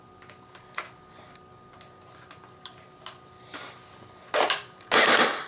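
Battery-powered airsoft Thompson submachine gun replica firing single shots on semi-automatic: a few light sharp clicks about a second apart, then two louder, longer shots near the end.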